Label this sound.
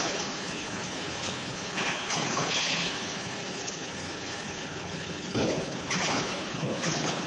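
workshop machinery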